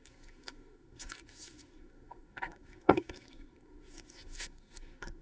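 Gloved hands handling trading cards: soft rustles and scrapes of card stock, with one sharp tap or click about two and a half seconds in.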